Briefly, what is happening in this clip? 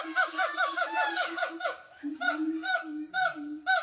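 Gibbon calling.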